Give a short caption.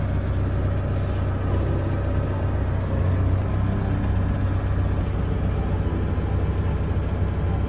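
Caterpillar backhoe loader's diesel engine running steadily, heard from the operator's cab while the boom, arm and bucket are worked.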